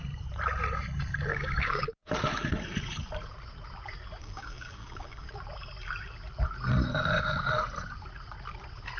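Shallow forest stream trickling over stones, with a steady high-pitched tone above it. The sound cuts out for a moment about one and a half seconds in.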